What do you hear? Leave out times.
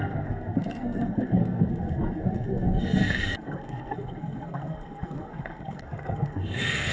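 Scuba diver breathing through a regulator underwater.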